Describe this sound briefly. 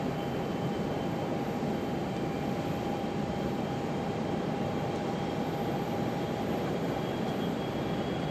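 Boeing 737-300's CFM56-3 turbofan engines at takeoff power.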